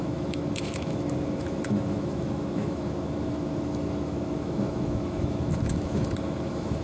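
A motor hums steadily in the background, while a cat eating wet food from a plastic tray makes a few small sharp clicks with its chewing and licking.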